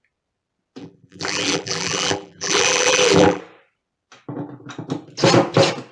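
Cordless drill driving a screw into the holder's mounting bracket. It makes two short spin-ups with a rising whine, then a longer run at full speed about two and a half seconds in, and two quick trigger blips near the end.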